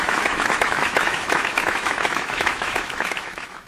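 Applause: many hands clapping together, fading out near the end.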